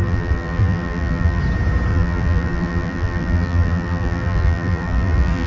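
Steady outdoor background rumble at a railway platform, with a thin high-pitched tone held steady over it; no train passes.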